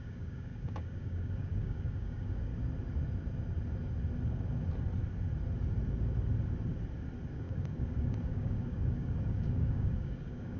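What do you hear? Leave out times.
Car driving, heard from inside the cabin: a steady low engine and road rumble that swells and eases with the driving.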